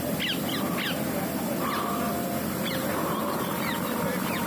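Birds chirping faintly: short calls that fall in pitch, often two or three in quick succession, scattered across a few seconds.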